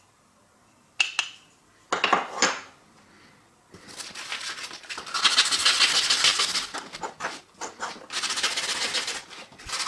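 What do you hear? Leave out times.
Knife parts handled on a wooden workbench: sharp clicks and knocks of metal and wood pieces being picked up and set down.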